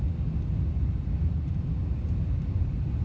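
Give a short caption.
Cabin noise of a Boeing 747-400 taxiing, heard from a seat over the wing: a steady low rumble from its Pratt & Whitney PW4056 turbofans at taxi power, with a faint steady whine above it.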